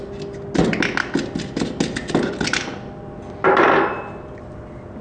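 Small steel fire-control parts of a Springfield Armory XDm Elite pistol clicking and rattling as they are pushed out of the frame, then one louder clack a little before the end as a spring gets loose.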